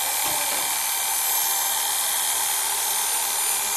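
Electric pet clippers running steadily with a high, even whine as they shave fur from a dog's leg.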